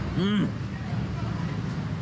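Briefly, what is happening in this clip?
Steady low rumble of street traffic.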